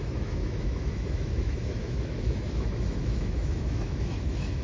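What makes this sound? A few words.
freight train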